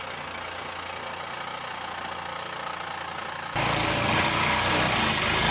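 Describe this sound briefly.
Handheld power cutting tool running steadily.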